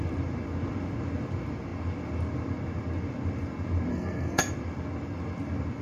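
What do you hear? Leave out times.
Steady low background rumble while dumplings are filled and folded by hand.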